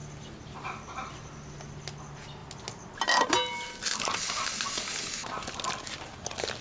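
A metal pot lid clanks and rings against an aluminium cooking pot about halfway through. A hiss of boiling water follows, with soft knocks and rustling as chunks of gourd, pumpkin and mushroom are tipped into the pot. A low steady hum runs under the first part and stops just before the clank.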